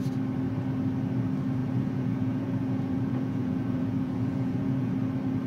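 Steady hum of a small electric motor turning a glass display turntable, with one constant low tone.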